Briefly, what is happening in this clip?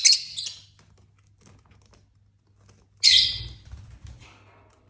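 Lovebird calls.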